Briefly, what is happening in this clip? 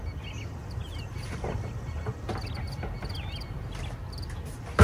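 Metal camper entry door being worked: the latch clicks and the door swings open and shut, giving a handful of sharp clicks and knocks.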